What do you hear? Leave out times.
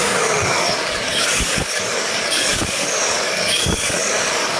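Stanley STSP125 1320-watt wood and marble cutter running and cutting through wood and plywood in several separate cuts.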